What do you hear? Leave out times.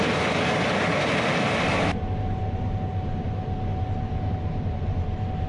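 Gleaner S97 combine running steadily while it unloads corn through its auger into a grain cart.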